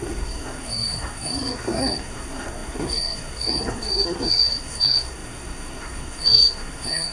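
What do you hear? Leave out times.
Three-week-old Pumi puppies squeaking and whining as they wrestle.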